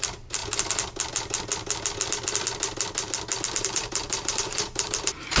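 Typewriter keys clacking in a fast, even run of about seven strikes a second, ending with one louder, heavier strike.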